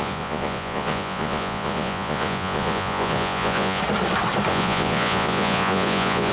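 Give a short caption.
Steam locomotive, SR U class 2-6-0 No. 31806, approaching and passing with its train.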